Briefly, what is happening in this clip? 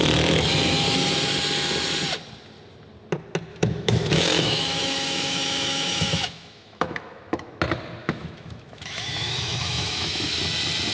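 Cordless drill-driver with a 10 mm socket spinning bolts out of a car's front trunk tub.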